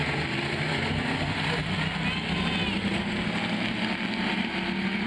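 A pack of pure stock dirt-track race cars running at racing speed, their engines blending into one loud, steady drone.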